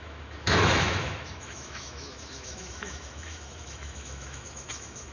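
A sudden loud burst of rushing noise about half a second in that dies away over about a second, over faint steady insect chirring.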